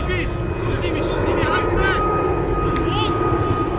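Players' short shouts and calls carry across a grass football pitch, three or four brief calls. Under them runs a steady low drone and rumble, and a thin steady tone.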